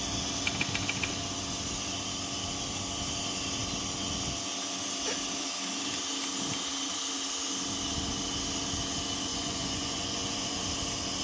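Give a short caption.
Ardmel ultrasonic sewing machine running, a steady hum with a hiss above it, as it welds a strap to non-woven fabric without thread.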